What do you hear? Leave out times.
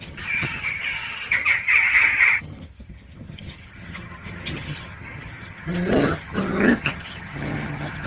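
Malinois puppies play-fighting.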